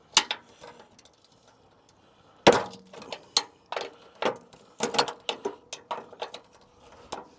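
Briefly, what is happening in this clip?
Irregular sharp clinks and knocks of a spanner and hand tools against metal as a 10 mm bolt on a car's front wing bracket is worked at.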